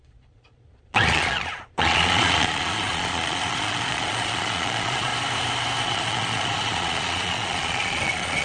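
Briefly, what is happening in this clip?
Food processor motor mixing a stiff seitan dough of vital wheat gluten and flour.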